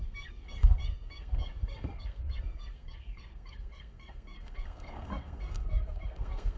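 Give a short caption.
Birds calling outdoors.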